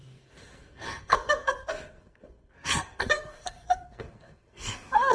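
Laughter in several short bursts with pauses between them.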